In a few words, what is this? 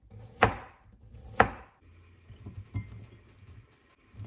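food preparation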